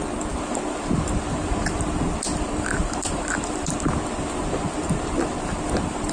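Close-miked chewing and crunching of crispy fried food, with a few sharp crunches and mouth clicks in the middle, over a faint steady hum.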